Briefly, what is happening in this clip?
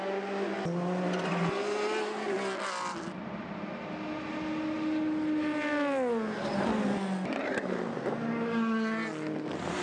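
Endurance race cars' engines at high revs, cut together from several cars, with the engine note stepping up and down through gear changes.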